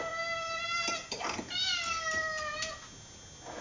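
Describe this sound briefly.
Domestic cat meowing to be fed.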